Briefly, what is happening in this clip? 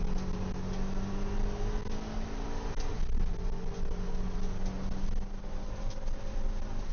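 Subaru WRX race car's turbocharged flat-four engine, heard from inside the cabin, running loudly under hard acceleration.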